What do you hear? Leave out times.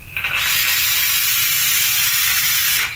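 A draw on a single-coil vape.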